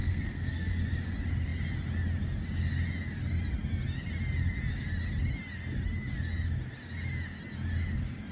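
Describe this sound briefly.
A flock of gulls and other seabirds calling over and over, short rising-and-falling cries overlapping throughout, above a steady low rumble of breaking surf.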